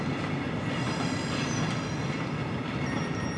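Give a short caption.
Freight train of covered bogie wagons rolling past, with steady wheel and rail noise and clatter.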